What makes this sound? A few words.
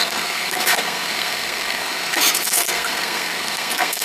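plastic ring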